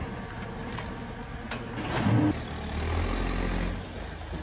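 Diesel engine of a JCB backhoe loader running steadily while it works. A sharp clank comes a little under two seconds in, followed by a brief louder scraping clatter.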